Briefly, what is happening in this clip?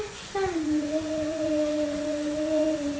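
A child humming without words: a few short changing notes.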